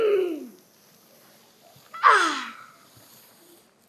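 Two short vocal sounds from a young, high voice, each gliding down in pitch: one right at the start and another about two seconds later, like drawn-out gasps or 'ooh's rather than words.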